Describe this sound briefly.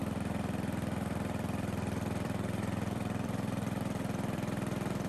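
Vintage garden tractor engine running steadily under way while towing a dump cart, heard close from the driver's seat.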